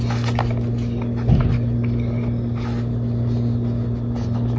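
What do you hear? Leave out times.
Sculpting tools scraping and tapping on polymer clay.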